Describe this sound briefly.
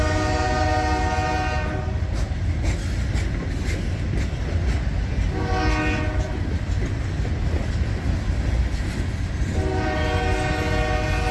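Union Pacific freight locomotive's air horn sounding five blasts: long, short, long, long, short. These are signals for the grade crossings through town. Under the horn, the long gondola train's cars rumble steadily as they roll past.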